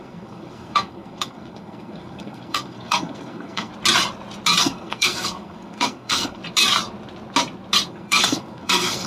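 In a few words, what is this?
wok stirring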